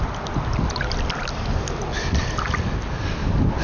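Wind rumbling on the microphone over choppy pond water, with small splashes and lapping as a bass is released at the bank's edge.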